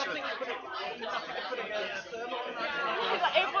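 Speech: a woman talking close to the recorder, with other voices chattering in the background.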